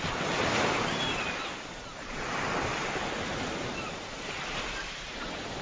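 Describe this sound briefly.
Ocean surf, waves breaking and washing in one after another.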